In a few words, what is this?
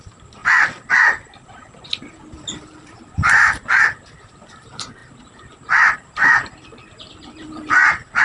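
crow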